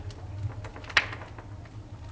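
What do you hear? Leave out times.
Footsteps scuffing and crunching irregularly on a path of fine sand and small stones.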